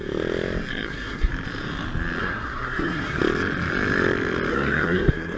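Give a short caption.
Combustion dirt bike engines revving up and down close by, their pitch rising and falling. A higher whine comes and goes above them, over steady wind and rough-ground rattle on a handlebar-mounted camera.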